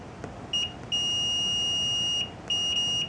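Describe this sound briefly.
Multimeter continuity beeper sounding with its steady high tone.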